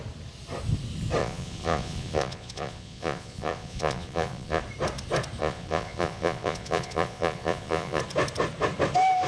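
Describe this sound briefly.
Steam tank locomotive pulling away with its train: exhaust chuffs start slow and quicken steadily.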